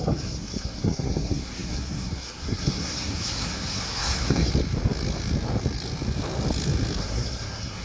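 Old tractor engine running under load as it pulls a weight sled, a low, uneven engine sound.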